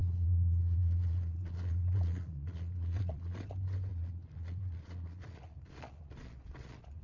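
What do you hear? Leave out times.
Gloved hands and a garden trowel digging through loose potting soil in a large pot, making irregular scraping, crunching strokes.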